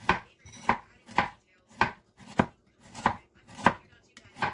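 A broad-bladed kitchen knife slicing carrots into rounds on a wooden cutting board: a steady run of about eight sharp cuts, a little under two a second, each blade strike knocking on the wood.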